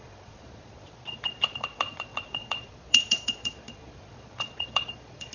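A paintbrush clinking against a glass jar, as when swished and tapped in a water jar to rinse it. Quick ringing clinks come in several runs, loudest about three seconds in.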